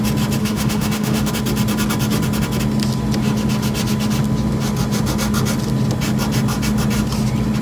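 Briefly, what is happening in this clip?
Crayon rubbing on paper in rapid back-and-forth strokes as an area is coloured in, over a faint steady low hum.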